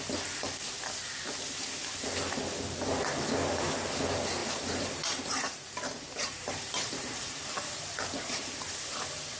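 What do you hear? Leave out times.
Chopped onion and green chillies frying and sizzling in a metal kadhai while a steel ladle stirs and scrapes them around the pan, with frequent short clicks and taps of the ladle against the metal over a steady sizzle.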